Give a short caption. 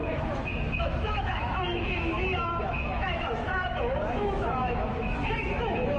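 Crowd chatter: many voices talking at once with no single speaker standing out, over a steady low rumble.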